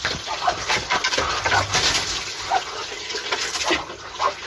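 Muscovy ducks in their pen giving soft, short calls, among scattered light clicks and knocks.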